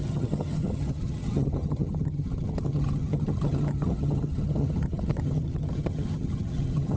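Wind buffeting the microphone on a moving motorcycle, over a steady low rumble of the bike running.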